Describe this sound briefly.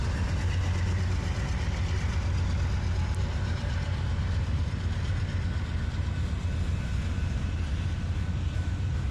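BNSF freight train at a grade crossing.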